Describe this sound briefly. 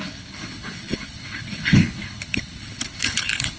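Sticky-note paper strips and tape being handled on a wooden tabletop.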